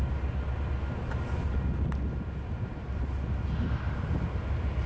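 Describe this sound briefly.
Diesel freight locomotives approaching, their engines giving a steady low rumble.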